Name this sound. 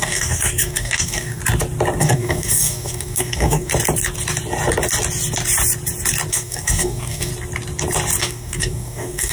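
paper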